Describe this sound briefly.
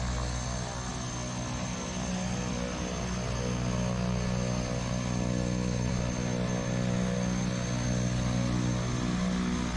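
Turboprop engines of a high-wing twin-engine commuter plane running on the ground.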